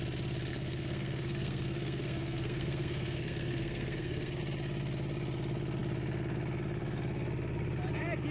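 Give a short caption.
Boat engine running steadily at an even speed, a constant low drone with no change in pitch.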